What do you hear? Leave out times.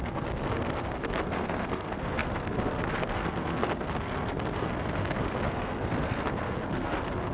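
Wind buffeting the microphone over the turbocharged flat-four engine and tyres of a 2015 Subaru WRX STI on the move.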